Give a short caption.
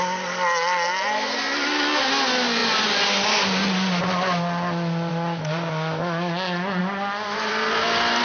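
Rally hatchbacks' engines revving hard through a junction, one car after another: the engine note rises and falls again and again as they brake, change gear and accelerate away.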